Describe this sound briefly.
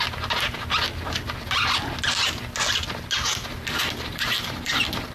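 A cotton swab wetted with alcohol being pulled back and forth through the threaded bore of a small micrometer compensator nut by gloved fingers.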